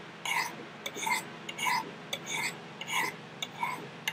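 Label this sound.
knife sharpener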